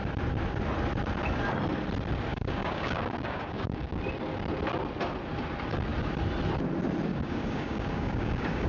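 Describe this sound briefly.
Continuous mechanical rumble of engines, with a faint steady whine and scattered short knocks and clanks.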